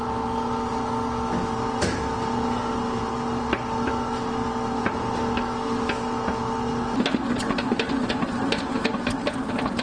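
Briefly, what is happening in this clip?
Commercial stand mixer running with a dough hook in a steel bowl, its motor giving a steady hum while it mixes bagel dough.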